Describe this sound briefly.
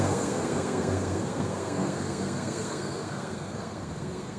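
A steady motor hum that fades gradually.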